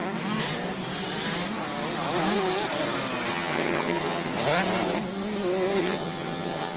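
Several 125 cc two-stroke motocross bikes racing on a dirt track, their engines revving up and down as the riders throttle and shift, overlapping notes rising and falling. Loudest a little past halfway.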